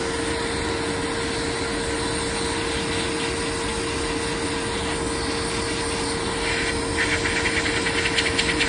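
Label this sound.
heat gun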